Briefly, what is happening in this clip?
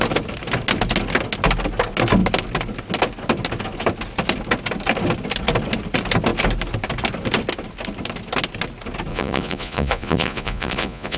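Rain pattering on a parked car's windshield and roof, heard from inside the cabin: a dense, irregular crackle of drop impacts that keeps up throughout.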